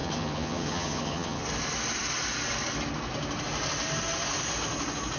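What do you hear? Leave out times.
0-6-0 diesel shunter running steadily at low speed as it draws a steam locomotive through the yard.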